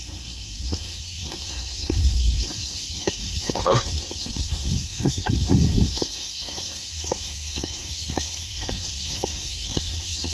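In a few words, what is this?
footsteps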